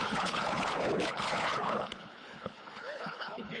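Loud rush and churn of water as a rider splashes down from a water slide into the pool, lasting about two seconds. It then drops to quieter splashing with voices and a shout near the end.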